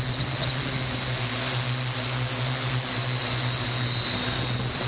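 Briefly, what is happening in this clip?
Parrot AR.Drone quadcopter in flight, heard from on board: its four motors and propellers running with a steady loud buzz and a high whine that rises and falls slightly as the throttle changes.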